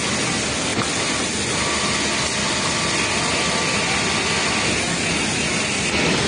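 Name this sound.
sewing machine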